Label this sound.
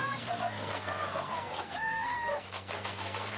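SUV engine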